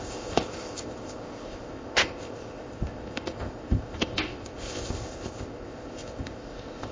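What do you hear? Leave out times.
Plastic and metal parts of a DeWalt DCH273 cordless rotary hammer being handled and seated during reassembly: irregular clicks, taps and light knocks as the gearbox assembly and trigger switch are fitted into the plastic housing.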